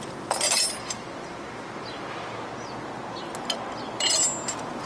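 Metal hand tools such as wrenches clinking together as they are picked up and set down, two short clattering bursts about half a second and four seconds in, with a few lighter ticks between.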